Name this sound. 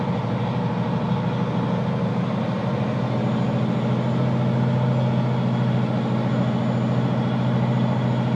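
vehicle engine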